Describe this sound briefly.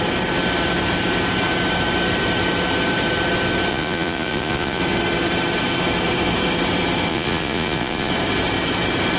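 Myford MG12 hydraulic cylindrical grinder running: a steady hum and hiss with several steady whining tones from its motors and hydraulic pump, unchanging throughout.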